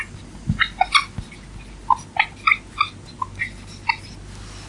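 Felt-tip marker squeaking faintly on a whiteboard: a string of short, separate squeaks, about a dozen, as a line of words is written.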